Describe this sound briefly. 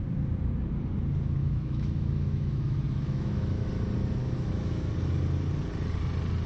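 Street traffic: vehicle engines running, with a steady low hum throughout.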